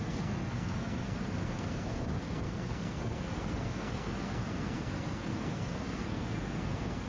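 Steady wind rushing over the open deck of a car ferry and buffeting the microphone, a dense low rumbling noise with no pauses.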